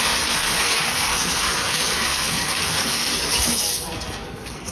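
Kitchen tap running into a sink, the stream splashing over a crumpled sheet of baking paper being wetted and squeezed by hand. The flow dies down about four seconds in.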